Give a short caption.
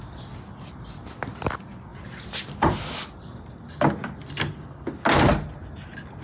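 Honda CRX door being opened and shut: a run of sharp clunks and clicks.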